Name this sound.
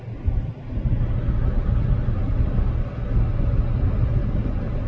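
car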